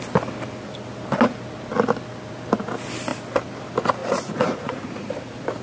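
Plastic blister pack and card of a carded diecast model car being handled: scattered clicks and crinkles, the sharpest about one and a half seconds in.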